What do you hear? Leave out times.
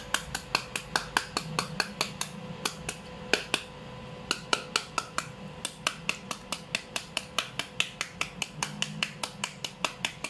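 A large kitchen knife hacking into a peeled green papaya held in the hand.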